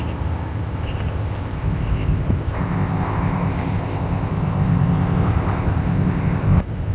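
City street traffic: cars passing on a wide road. A vehicle's engine hum swells from about three seconds in, is loudest near the middle, and cuts off abruptly near the end.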